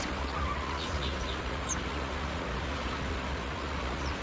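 Steady wind rumble on the microphone, with a few faint, short bird chirps above it.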